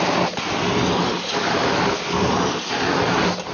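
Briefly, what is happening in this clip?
Carpet extraction wand of a truck-mounted steam-cleaning unit, with a loud, steady rush of suction as it pulls water and air out of the carpet. The sound dips and returns several times as the wand is stroked and lifted.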